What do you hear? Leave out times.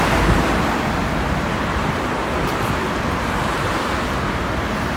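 Road traffic on a city bridge: a steady hiss of passing vehicles.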